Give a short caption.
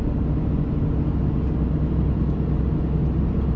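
Volvo B7RLE city bus's six-cylinder diesel engine running steadily with a deep rumble.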